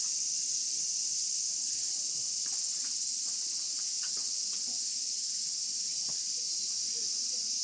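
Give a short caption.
A dense chorus of insects in the trees, a steady high-pitched drone that runs without a break, with faint footsteps on the stone path underneath.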